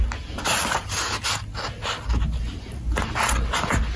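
Soft rustling and crinkling of a sheet of colour paper being folded over and pressed flat by hand, with a few sharper crackles.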